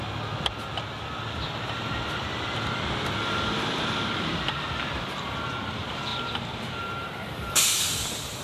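A large truck's engine running with a steady low rumble, then a sharp hiss of air from its air brakes about seven and a half seconds in. A few faint clicks from handling the plastic headlight wiring connectors.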